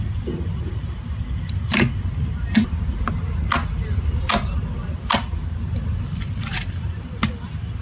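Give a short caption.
Thick white slime being pressed and folded by fingers, giving sharp clicks and pops, about seven spread unevenly.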